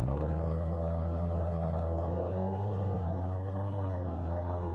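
Motorcycle engine pulling away from a stop. Its pitch climbs sharply in the first moment, then it runs on steadily at a constant pace.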